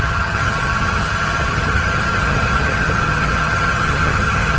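Motor boat's engine running steadily under way: a low drone with a steady high whine over it, and a hiss of rushing water and wind.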